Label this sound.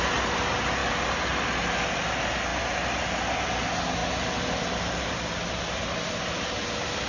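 engine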